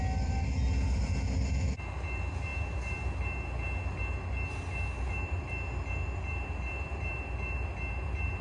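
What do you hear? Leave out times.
Amtrak Superliner passenger cars rolling past at speed, a steady rumble and rush of wheels on the rails.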